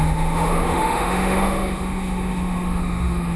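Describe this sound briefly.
Ferrari F430 Scuderia's V8 heard from inside the cabin at speed.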